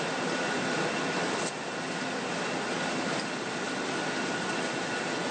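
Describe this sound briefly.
Wire drawing machine running, its capstan drum turning and pulling steel wire through the die: a loud, steady mechanical din with a constant high whine.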